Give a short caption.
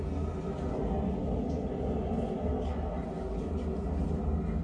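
Spartan high-pressure sewer jetter running with its Warthog rotating root-cutting nozzle spraying and spinning inside the drain pipe.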